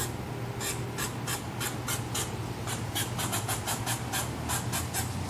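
Gray squirrel giving its alarm call: a long, even series of short, sharp clicking 'kuk' notes, about four a second and a little faster after the middle, over a steady low hum.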